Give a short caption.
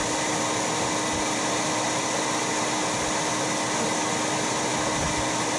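Bee vacuum running steadily, its motor giving a constant hum and whine as the hose sucks up honey bees.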